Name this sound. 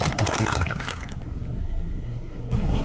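car tyre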